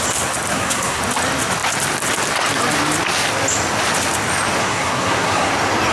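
Light footsteps on dry leaves, twigs and dirt: a scatter of soft crunches and clicks, a few sharper ones in the middle, over a low outdoor background.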